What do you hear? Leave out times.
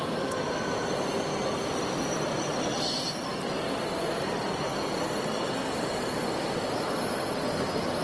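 Steady hall din with the thin, high whine of RC model trucks' electric drive motors and gearboxes, gliding up and down as they creep along.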